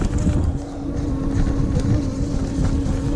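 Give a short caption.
Electric bike's rear hub motor whining under throttle.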